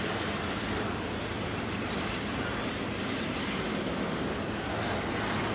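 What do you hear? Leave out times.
Double-stack container freight cars rolling past close by, their steel wheels running steadily over the rails with a continuous rumble.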